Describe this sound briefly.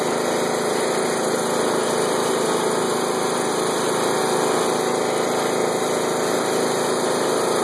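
Craftsman LT1500 lawn tractor engine running steadily as the tractor drives along.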